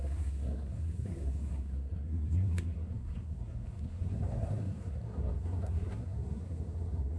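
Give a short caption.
A car engine idling with a steady low rumble, with faint voices in the background.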